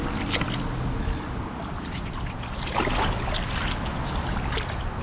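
Hooked iguana splashing and thrashing in shallow canal water as it is dragged toward the bank on a fishing line, with scattered short splashes and a steady rumble of wind on the microphone.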